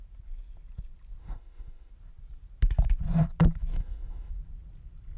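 Water noise around a small rowed dinghy, with a steady low rumble and a loud splashing clatter about two and a half seconds in.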